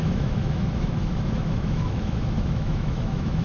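Steady low road rumble and engine drone of a car driving on a wet road, heard from inside the cabin.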